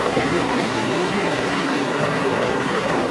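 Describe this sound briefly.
Amtrak passenger train's stainless-steel cars rolling past close by: a steady, loud rush of wheels on rail, with some clickety-clack from the wheels over the rail joints.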